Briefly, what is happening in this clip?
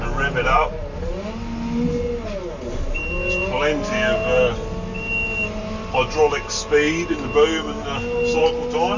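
Merlo 42.7 Turbo Farmer telehandler's diesel engine heard from inside the cab, its revs rising and falling again and again as the machine is driven and manoeuvred.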